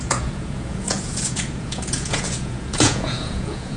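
Panini Prizm basketball cards being flipped and slid against each other in the hands, a run of light clicks and rustles, with one sharp, louder click about three seconds in.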